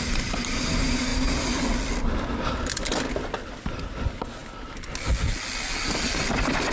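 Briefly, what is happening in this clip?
Mountain bike riding a dirt jump trail, heard from a GoPro: wind rushing over the microphone and tyres rolling on dirt, with the bike rattling and clicking.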